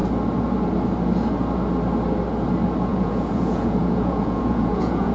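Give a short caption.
Hankyu 1000 series electric train running at speed, heard from inside the front car: a steady rumble of wheels and running gear with a faint steady whine.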